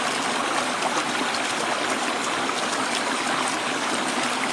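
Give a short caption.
Shallow stream water rushing and splashing over leaves and twigs in a small channel, a steady noise.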